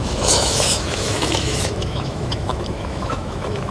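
Close-miked eating by hand: chewing and mouth noises as chicken and dhido are eaten. A hissy stretch of noise comes in the first two seconds, then softer chewing with scattered small clicks.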